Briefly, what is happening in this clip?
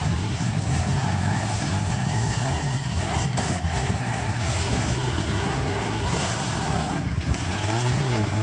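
Several derby trucks' engines running loud and revving hard without a break, rising and falling in pitch as the drivers work the throttle.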